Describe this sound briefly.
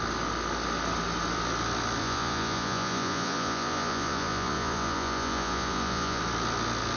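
Steady mechanical hum and hiss with a few held tones, unchanging in level.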